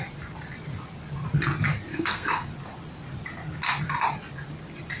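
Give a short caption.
Whippet puppies playing quietly, mouthing and chewing at each other.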